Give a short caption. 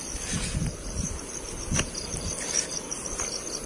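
Insects chirring in a steady, rapidly pulsing high-pitched chorus, with scattered clicks and a few low thumps from footsteps on a dirt path.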